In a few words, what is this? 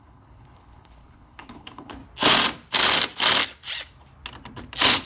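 cordless driver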